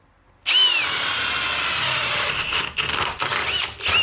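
Cordless drill boring a hole through a wooden wall stud for electrical cable. It starts about a second in, runs steadily for about two seconds, then gives several short spurts near the end.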